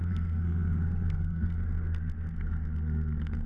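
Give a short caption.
Motorcycle engine running steadily while riding.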